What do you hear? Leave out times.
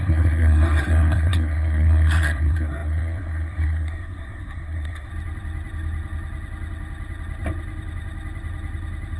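The engine of a small open vehicle running hard under throttle, with wind rushing over the microphone.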